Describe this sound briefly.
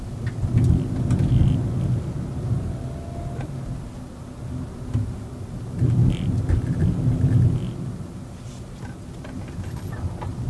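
Volkswagen Vento with a 1.2 TSI turbocharged four-cylinder engine driving along: a low, steady engine and road rumble that swells louder a few times.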